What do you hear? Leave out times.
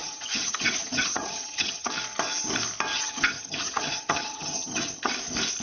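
A wooden spatula stirs coriander seeds and dried red chillies roasting in a metal kadai. The seeds make a steady dry scraping rustle across the pan.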